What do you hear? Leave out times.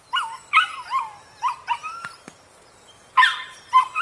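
Nine-week-old Belgian Malinois puppy yapping and yipping in rapid, high-pitched barks, excited while chasing and grabbing at a rag.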